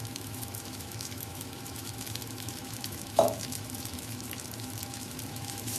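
Dry Thai rice toasting in hot garlic oil in a stainless-steel pot, crackling and sizzling as a wooden spoon stirs it. There is a single knock about halfway through, and the stirring gets louder near the end.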